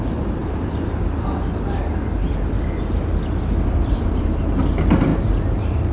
Železniška postaja, Nova Gorica, Slovenija - Prihod vlaka
Train arriving but non-abiding.
Recorded with Zoom H5 + AKG C568 B